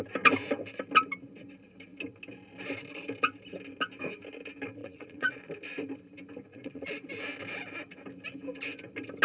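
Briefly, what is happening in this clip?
Running gear of a Jamesway 8500-gallon manure tanker rolling over snow: many irregular clicks and rattles over a steady low rumble.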